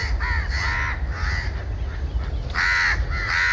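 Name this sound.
crow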